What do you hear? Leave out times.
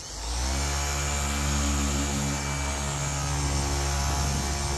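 Electric polisher with a wool pad buffing an oxidized plastic headlight lens.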